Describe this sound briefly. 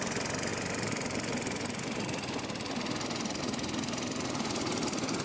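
Snow blower attachment on a MARKO walk-behind tiller, its small engine running steadily while it clears snow.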